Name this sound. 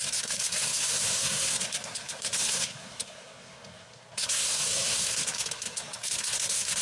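aircraft engine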